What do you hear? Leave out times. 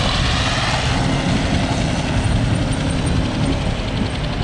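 Steady low rumble of wind buffeting the microphone, mixed with motorcycle engines running in the background.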